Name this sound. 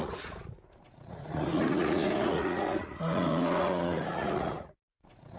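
sloth bear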